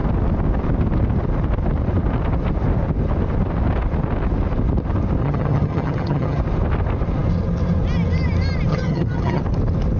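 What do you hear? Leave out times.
Steady wind noise rushing over the microphone of an action camera on a racing bicycle moving at race speed in a group of riders.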